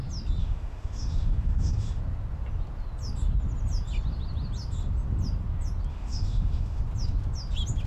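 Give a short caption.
Small songbirds chirping and twittering: many short, high chirps and quick trills, scattered throughout, over a low rumble.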